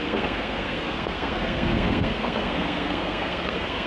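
Steady hiss of an old television soundtrack, with a faint click about a second in and a few soft low knocks around two seconds.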